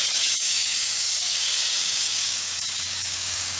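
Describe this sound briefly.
Steam locomotive C61 20 blowing steam from its cylinder drain cocks.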